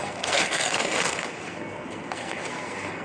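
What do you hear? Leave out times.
Brown paper parcel mailer being torn open and crumpled by hand.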